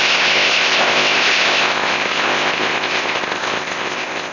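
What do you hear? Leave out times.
Noisy roar of racing power boat engines on a crackly, hissing 1930s film soundtrack.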